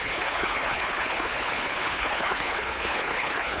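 A large audience applauding steadily, heard on an old archival film soundtrack.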